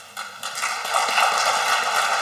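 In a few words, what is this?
applause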